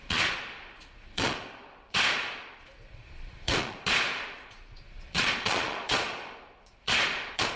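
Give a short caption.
About ten 9mm pistol shots fired at an uneven pace, some in quick pairs, each a sharp crack with a reverberant tail from the enclosed indoor range.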